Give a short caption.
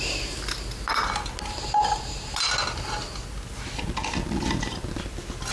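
Metal camping cook-kit pots and lids clinking and clanking irregularly as they are handled, fitted together and set down, a few strikes ringing briefly.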